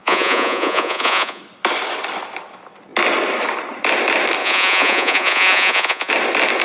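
A fireworks recording played through a phone's small speaker, thin and without bass. There are four separate bangs about a second and a half apart, each trailing off, then dense, near-continuous crackling from about halfway through.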